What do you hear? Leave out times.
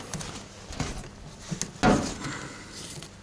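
Hands working wiring and a plastic connector under a car's hood: scattered small clicks and rustles.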